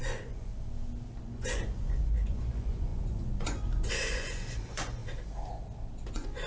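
A woman's gasping, sobbing breaths as she weeps. Near the end a single balalaika chord is strummed and left ringing.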